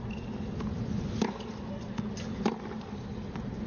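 Tennis ball struck back and forth with rackets in a baseline rally: sharp pops about every second and a quarter over a steady stadium crowd hum.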